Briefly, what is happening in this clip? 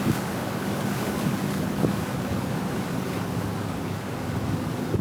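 Motorboat under way: steady wind buffeting on the microphone over the boat's engine and water rushing along the hull.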